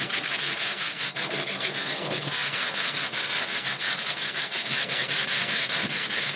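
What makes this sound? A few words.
spray can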